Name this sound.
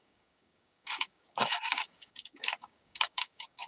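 handling clicks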